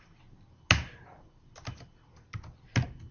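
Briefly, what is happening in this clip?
Typing on a computer keyboard: about a dozen irregularly spaced key clicks.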